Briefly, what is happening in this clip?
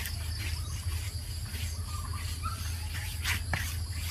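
Roosters crowing in the distance.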